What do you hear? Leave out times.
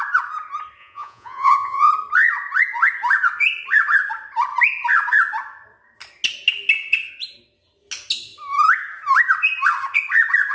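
Male white-rumped shama singing in phrases with short pauses between them: fast rattling trills, clear whistles that rise and fall, and sharp clicks.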